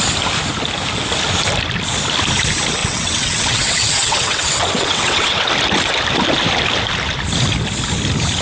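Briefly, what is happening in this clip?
River water moving and lapping, with wind buffeting the microphone in a steady low rumble.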